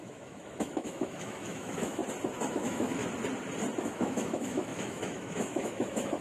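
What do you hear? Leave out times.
Suburban EMU local train running past close by, its wheels clattering over rail joints in a quick, irregular rhythm.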